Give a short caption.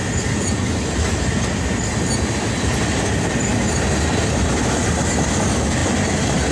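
Freight cars rolling past on steel rails: a steady, loud rumble of wheels on track with rhythmic clatter and some wheel squeal.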